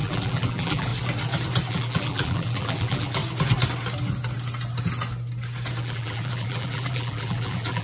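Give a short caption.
Wire whisk beating a thick mayonnaise-based sauce in a stainless steel bowl: a rapid, continuous clatter of the wires clicking and scraping against the metal, with a couple of brief breaks. Under it runs a steady low hum.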